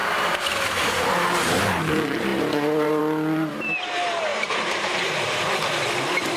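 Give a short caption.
Subaru Impreza WRC rally car's turbocharged flat-four engine at full throttle, its revs climbing and dropping back again and again through quick gear changes.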